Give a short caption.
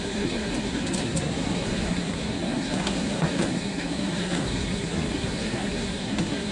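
Backhoe loader's diesel engine running steadily as its arm digs and loads earth, with scattered sharp knocks and thuds from the bucket and soil striking the truck's steel body.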